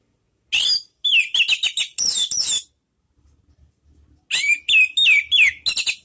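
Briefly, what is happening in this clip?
Orange-headed thrush (anis merah) singing.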